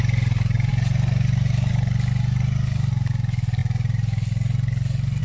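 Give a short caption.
Honda TRX520 ATV's single-cylinder engine running steadily under load as the quad crawls through mud and snow, with scraping and clatter from the tyres and brush.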